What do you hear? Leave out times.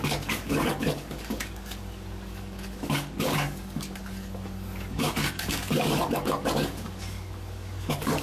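Water gushing and sloshing in irregular bursts over a steady low machine hum.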